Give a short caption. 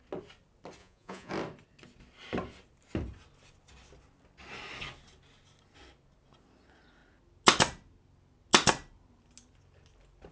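Plywood panels knocking and scraping on a wooden workbench as they are stood up and held in place. There are scattered knocks early on.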